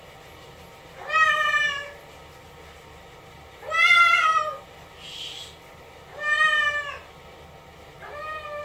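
A cat meowing during its bath: four long, drawn-out meows about two and a half seconds apart, the last one softer.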